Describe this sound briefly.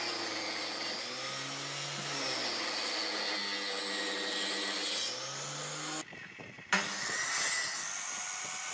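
A woodworking power tool running.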